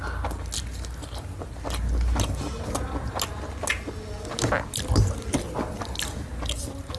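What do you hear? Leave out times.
Close-miked chewing and mouth sounds of a man eating rice and chicken curry by hand: irregular wet smacks and clicks.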